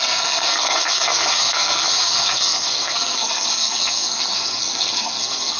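Sliced onion sizzling in hot oil in a pot: a steady frying hiss with small crackles that eases off gradually.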